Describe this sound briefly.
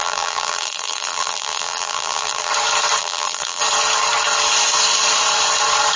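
Fish steaks frying in hot oil in a nonstick pan: a steady sizzle with scattered crackles and pops.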